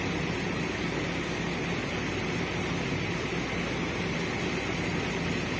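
Diesel excavator engine idling steadily: a constant low hum with no revving or change.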